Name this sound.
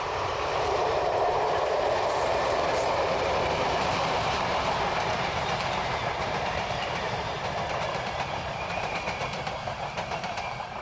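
passenger train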